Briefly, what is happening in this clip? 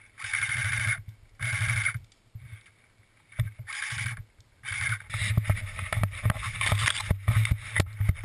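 Footsteps crashing and shuffling through thick dry fallen leaves at a fast pace, with a low rumble underneath.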